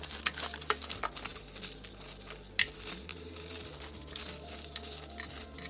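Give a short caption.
Rustling and crinkling of bags and plastic packaging, with scattered light knocks, as items are pulled out of a backpack and set down on a table.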